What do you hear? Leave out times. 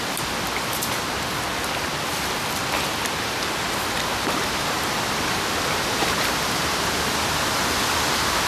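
Steady rush of flowing water.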